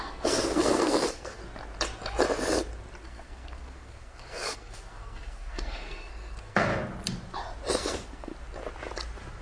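A person slurping spicy instant noodles in sauce in several noisy pulls, with wet chewing and mouth clicks between, over a steady low hum.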